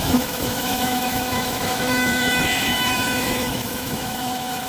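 Wood-carving machine running: a steady machine hum with several held tones over a noisy cutting sound, with a short knock about half a second in, gradually fading down toward the end.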